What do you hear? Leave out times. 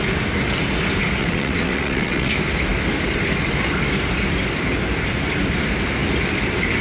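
Steady rushing of moving water with a low rumble underneath, from the water flow of a large reef aquarium while rock is being blown clean.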